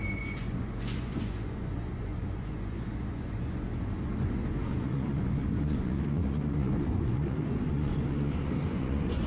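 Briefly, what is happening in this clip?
London Underground Northern line train pulling out of the station and gathering speed into the tunnel.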